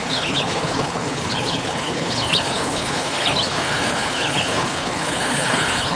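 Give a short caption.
Small birds chirping in the background.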